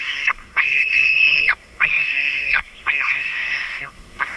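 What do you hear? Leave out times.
White-tailed eaglets begging for food while being fed, a run of high, drawn-out whining calls.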